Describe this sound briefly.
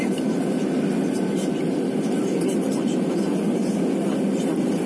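Steady cabin drone of an Airbus A320-family jet taxiing, its engines at low taxi power with a faint steady whine. Indistinct voices in the cabin sit under the drone.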